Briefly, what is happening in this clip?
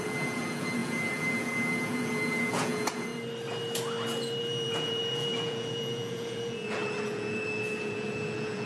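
Steady drone of foundry machinery with a high whine and occasional clicks and knocks.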